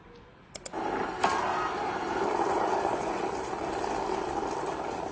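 A steady rushing, hissing noise, used as the sound of a monster's beam attack. It starts with a couple of clicks about half a second in and runs for about five seconds.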